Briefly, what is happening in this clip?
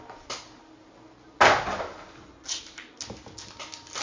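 Foil trading-card pack crinkling and tearing open, with scattered clicks and rustles of cards and packaging being handled.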